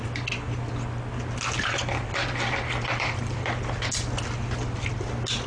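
Close-miked eating: chopsticks clicking against a plastic takeout tray at uneven intervals, mixed with chewing, over a steady low hum.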